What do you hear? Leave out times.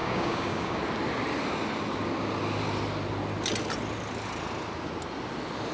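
Road traffic on the busy road beside the bike path.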